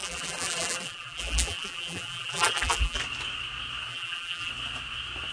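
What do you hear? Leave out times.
A steady chorus of frogs calling throughout.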